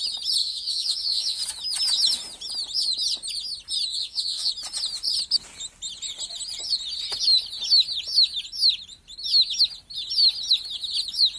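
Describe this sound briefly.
A brood of young chicks peeping continuously, a dense chorus of short, high chirps.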